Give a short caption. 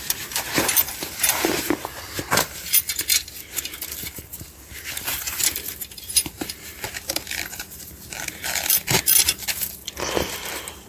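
Metal snare hardware (cable lock, swivel and washers on steel snare cable) clinking and jangling in irregular light clicks while the cable is threaded through the lock, with faint handling rustles.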